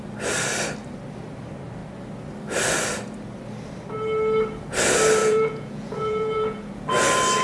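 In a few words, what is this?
breathing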